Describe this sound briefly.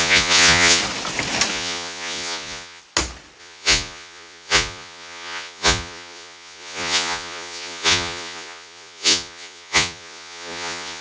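Wood being chopped with a blade.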